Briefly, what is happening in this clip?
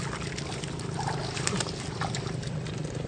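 Hands and fish splashing and sloshing in shallow muddy floodwater among grass, with many short irregular splashes, over a steady low hum.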